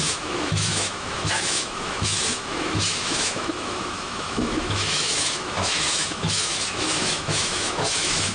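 Paintbrush strokes laying a thin coat onto a cabinet's side panel: a soft scratchy swish back and forth, about two to three strokes a second.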